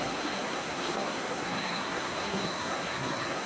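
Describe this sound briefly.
Steady rushing of running water.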